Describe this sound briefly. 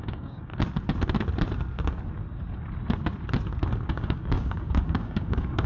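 Fireworks display: many rapid, irregular bangs and crackles from aerial shells over a low rumble.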